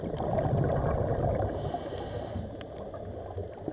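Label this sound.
water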